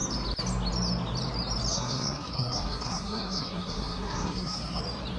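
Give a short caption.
Many small birds chirping and twittering in quick short calls over a steady low hum.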